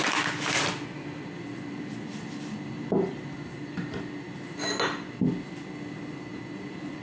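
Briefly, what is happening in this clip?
Wooden rolling pin working dough on a floured countertop.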